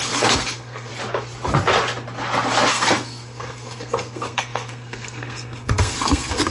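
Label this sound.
cardboard box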